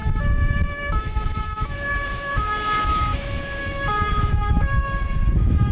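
Two-tone sirens of several approaching airport fire engines, their alternating notes overlapping out of step with each other over a low rumble.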